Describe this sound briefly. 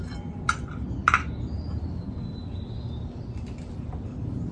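Chopsticks clicking and scraping against ceramic bowls and a serving plate as noodles are served and eaten. There are scattered light clinks.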